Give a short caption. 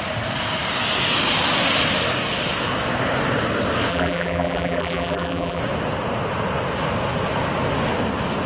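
Airbus A350-900's Rolls-Royce Trent XWB turbofan engines on final approach, growing louder as the jet nears.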